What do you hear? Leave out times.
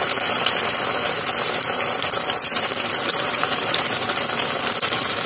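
Semolina-and-potato fingers deep-frying in hot vegetable oil in a kadai: a steady sizzle with frequent sharp crackles and pops as the fingers are added one by one.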